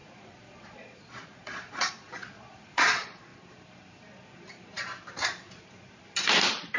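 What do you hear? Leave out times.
Steel trunking and marking tools being handled on a wooden workbench: scattered knocks and clatters with softer taps between.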